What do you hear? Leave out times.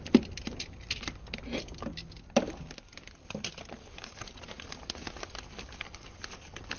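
Handling noises from work inside a bare car door: scattered clicks, taps and rattles of plastic wiring connectors and clips being worked by hand.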